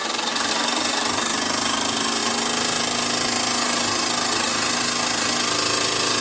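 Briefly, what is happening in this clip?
Wilesco D4 toy steam engine started with a flick of its flywheel.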